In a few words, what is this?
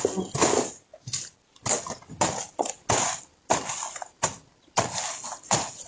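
machete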